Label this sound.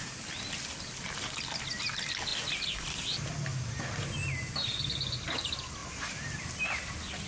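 chicken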